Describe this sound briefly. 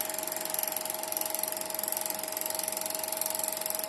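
Cine film projector running, its motor and film transport making a steady mechanical whir with a constant mid-pitched hum and a high whine.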